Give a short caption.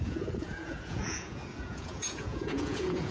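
Domestic pigeons cooing in a loft.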